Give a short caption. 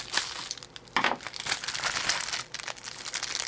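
Plastic packaging, bubble wrap and a plastic bag, crinkling and rustling as hands unwrap and handle it.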